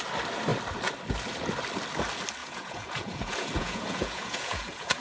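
A swimmer's arms and legs beating the surface of the water: an irregular, continuous run of splashes.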